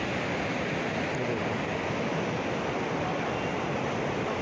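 Fast-flowing mountain river rushing over boulders: a steady, even rush of water.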